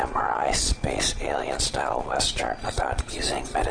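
Close-miked whispered speech, continuing through the whole stretch.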